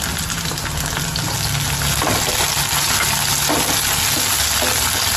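Sliced onions, green chilli and chopped tomato sizzling in hot oil in a wok; the sizzle grows louder about two seconds in as the tomato goes in. A few light knocks of the wooden spatula against the pan as it is stirred.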